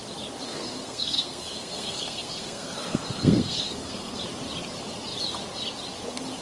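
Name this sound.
birds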